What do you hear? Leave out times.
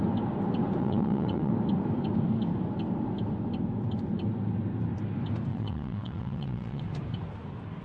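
Car cabin noise while driving.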